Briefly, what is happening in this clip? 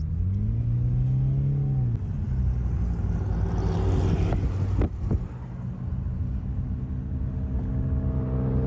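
Car engines driving, heard from inside a car.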